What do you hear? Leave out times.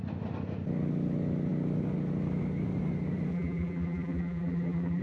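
Yamaha Tracer 700's parallel-twin engine with an Akrapovic exhaust, ticking over steadily at idle with the bike parked.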